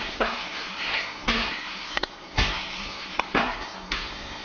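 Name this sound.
floor applicator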